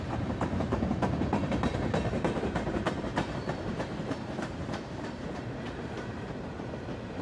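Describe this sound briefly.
Freight train cars rolling past close by: a steady rumble and clatter of steel wheels on the rails.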